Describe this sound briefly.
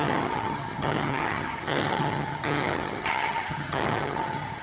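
Table tennis rally.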